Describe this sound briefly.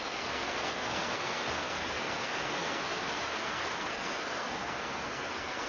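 Sea surf: a steady rush of waves.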